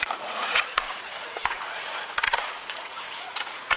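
Skateboard rolling on concrete, with several sharp clacks of the board and wheels hitting the ground, the loudest about half a second in and near the end.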